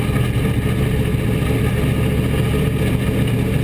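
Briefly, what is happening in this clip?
Bomber-class dirt track race car's engine running steadily, heard from inside the cockpit.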